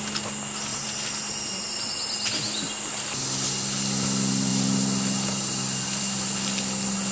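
Rainforest ambience: a steady, high-pitched insect drone over a low steady hum that grows stronger about halfway through. A descending trilled call sounds from about a half to two and a half seconds in.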